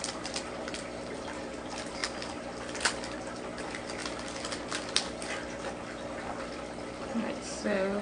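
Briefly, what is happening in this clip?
Small plastic package being opened and handled by fingers: scattered light crinkles and clicks throughout, over a faint steady room hum.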